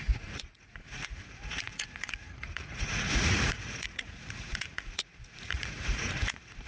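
A person moving through a packed-snow tunnel, giving irregular sharp knocks and scrapes of body, gear and camera against the snow. About three seconds in there is a longer shuffling rustle.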